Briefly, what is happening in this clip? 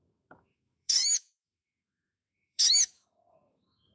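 Olive-backed sunbird (sogok ontong) calling.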